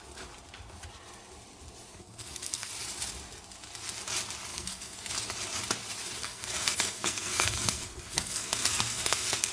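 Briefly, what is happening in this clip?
Red-hot metal ball pressed against a watermelon's rind.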